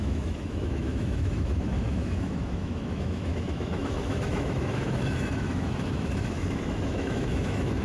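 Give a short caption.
Freight train of double-stack container well cars rolling past: a steady rumble and clatter of steel wheels on the rails, with faint high wheel squeals now and then.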